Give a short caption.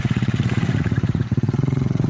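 Engines of two children's quad bikes and a mini dirt bike running together as they ride.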